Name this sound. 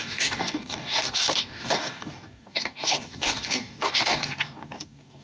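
paper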